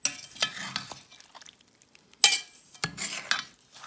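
Large metal spoon stirring through a pot of stew, scraping and clinking against the casserole pot, with several sharp clinks, the loudest about halfway through, and wet squelching of the stew between them.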